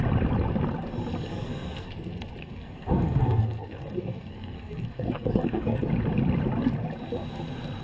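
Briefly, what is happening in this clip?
Scuba diver breathing through a regulator underwater.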